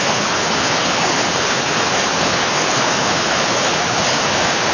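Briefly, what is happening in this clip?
The Roaring River cascading over boulders at the Alluvial Fan waterfall: a loud, steady rush of white water.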